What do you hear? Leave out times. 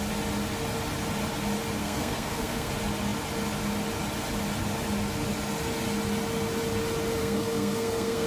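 Garrett TPE331-6 turboprop engine running steadily at about 65% rpm: a loud, steady whine with a lower hum beneath it, over a broad rush that holds level throughout.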